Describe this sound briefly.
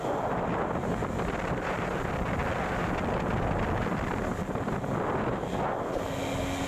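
A small boat's motor running steadily at speed, with wind buffeting the microphone and water rushing past the hull.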